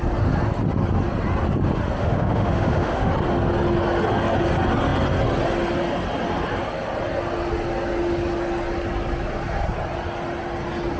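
Street traffic on a city road: a vehicle passing, loudest from about a half to five and a half seconds in, with a steady hum through the second half.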